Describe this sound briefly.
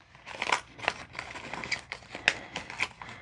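Crinkling and rustling of a packaging pouch as it is handled and opened, in quick irregular bursts.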